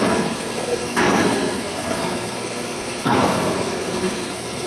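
Two loud bangs about two seconds apart, each dying away in a long echo through a large warehouse hall, over steady background noise.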